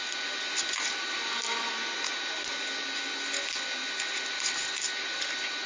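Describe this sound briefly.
Scattered small clicks and snips from wire cutters working thin electrical wires.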